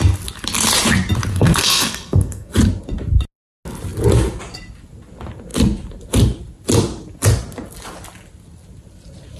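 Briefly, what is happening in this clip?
Slime being stretched, pulled from a glass bowl and squeezed by hand, giving bursts of sticky crackles and pops with short pauses between them.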